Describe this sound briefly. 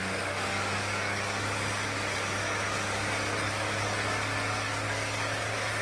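Turbocharged Pontiac Grand Prix 3800 V6 running hard on a chassis dyno.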